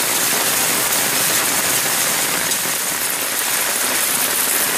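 Heavy rain pouring down on waterlogged ground and paving, a loud, steady, even hiss.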